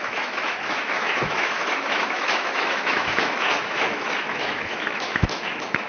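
Audience applauding, starting suddenly and thinning to a few separate claps near the end.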